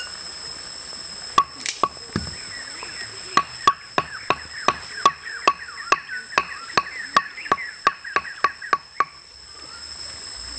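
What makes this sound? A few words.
hammering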